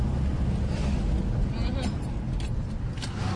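Inside a moving Suzuki car: steady low rumble of the engine and tyres on the road, with a few light clicks or rattles in the second half.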